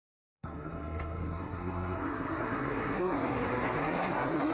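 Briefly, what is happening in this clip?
A truck passing on the street.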